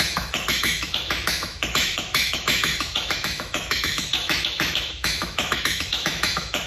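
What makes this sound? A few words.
tap shoes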